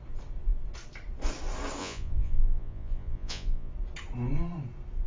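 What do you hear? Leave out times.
A man slurping up forkfuls of spaghetti.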